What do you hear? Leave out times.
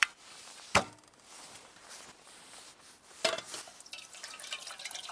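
Camping gear being handled on a metal folding table: a scattered series of knocks and clicks as a box, a small portable gas stove and a kettle are set down and the stove's parts unfolded.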